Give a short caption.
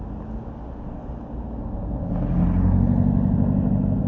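Car driving slowly through city streets: a steady low engine hum and road rumble, the engine note rising and falling gently with speed.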